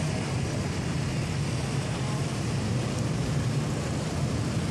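Dense street traffic, mostly scooters and motorbikes, streaming past: a steady wash of many small engines running together, with no single vehicle standing out.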